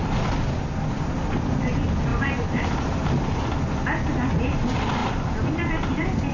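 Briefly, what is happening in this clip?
Cabin sound of a Nissan Diesel U-RM210GSN route bus under way: its FE6 six-cylinder diesel engine running steadily under road noise, with rattles from the body.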